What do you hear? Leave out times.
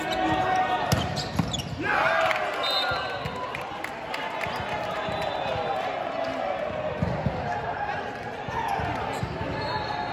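Indoor volleyball rally in a large, echoing sports hall: thuds of the ball being served, passed and hit, with players' shouts and calls throughout and ball bounces from neighbouring courts.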